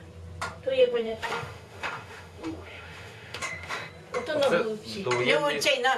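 Clay and crockery pots clattering and knocking together as they are moved about and lifted out of a low kitchen cupboard, with many sharp clinks.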